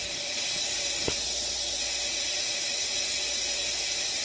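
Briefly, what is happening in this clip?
Cold water running steadily from a bathroom sink tap and draining through the plastic trap, an even hiss.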